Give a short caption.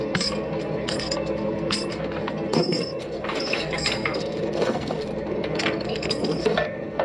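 Heavy-equipment engine running steadily under many irregular metal clanks, clicks and squeaks from machinery being loaded onto a lowboy trailer.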